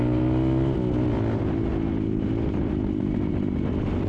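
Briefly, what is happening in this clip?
Motorcycle engine heard from on board, pulling hard and rising and falling in pitch several times as the throttle opens and closes through gear changes.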